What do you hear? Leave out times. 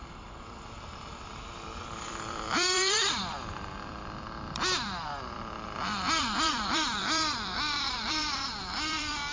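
Kyosho GT2 radio-controlled car driven up and down the street, its motor revving with pitch rising and falling. It is loudest in a few close passes.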